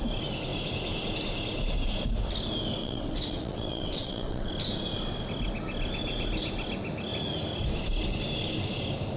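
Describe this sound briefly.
Outdoor ambience at a woodland field edge: a steady, high, pulsing chirping chorus with short high calls scattered through it. Low rumbling bumps on the microphone come and go, loudest at several moments in the first three quarters.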